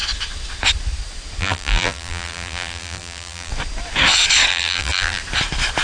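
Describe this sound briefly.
Heavy panting breaths close to the microphone, in irregular bursts.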